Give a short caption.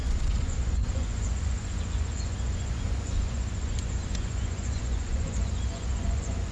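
Outdoor ambience at a bird feeder: a steady low rumble under a thin, steady high whine.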